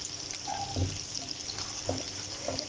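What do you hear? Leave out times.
Chopped garlic sizzling steadily in a little oil in a non-stick wok, with irregular clicks and knocks from a silicone spatula scraping and tapping the pan as it is stirred.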